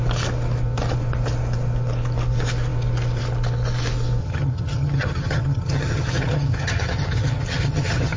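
Paper banknotes and a clear plastic binder pocket rustling and crinkling as hands slide a stack of bills into the pocket: many small, irregular rustles over a steady low hum.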